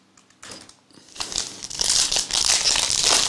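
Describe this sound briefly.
Foil trading-card pack being torn open by hand: a couple of short rustles.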